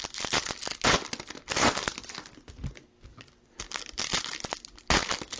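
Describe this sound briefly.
Foil baseball card pack wrappers being torn open and crumpled by hand.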